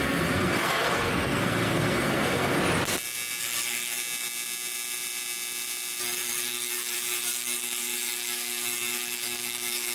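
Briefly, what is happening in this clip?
AC TIG welding arc on aluminum, a steady electric buzz as the torch melts the bead and filler rod.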